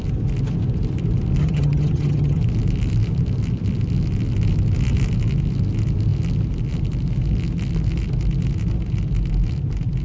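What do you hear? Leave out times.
A car driving fast on a snowy road, heard onboard: a steady heavy rumble of engine, tyres and wind.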